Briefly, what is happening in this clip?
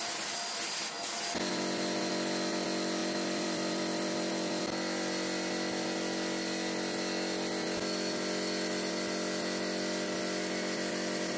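Sandblast cabinet running while a metal coin bank part is blasted: a faint, steady hum with a high hiss of blasting air.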